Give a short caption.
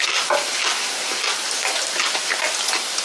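Chewing a crisp deep-fried crab wonton (crab rangoon): quiet, irregular crunchy clicks and crackles of the fried wrapper being chewed.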